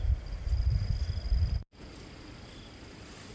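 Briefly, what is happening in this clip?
Outdoor ambience with a steady, high-pitched insect chirring.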